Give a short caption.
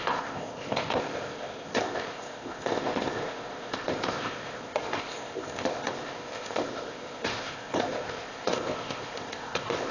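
Aerial fireworks going off.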